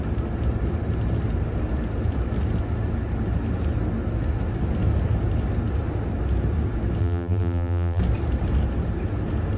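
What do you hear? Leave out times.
Route bus driving along, its engine and road noise a steady low rumble inside the passenger cabin.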